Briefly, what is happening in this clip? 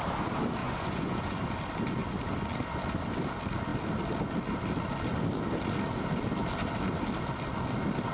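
Wind buffeting the microphone of a handlebar-mounted GoPro on a moving bicycle, a steady low rumble mixed with road noise.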